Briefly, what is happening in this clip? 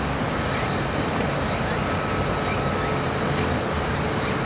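Outdoor background noise: a steady low rumble under a faint hiss.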